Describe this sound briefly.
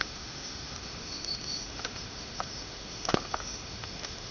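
Crickets chirping in steady pulsed trills, with occasional sharp clicks of a knife cutting on a wooden board.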